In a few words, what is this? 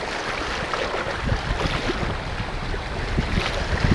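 wind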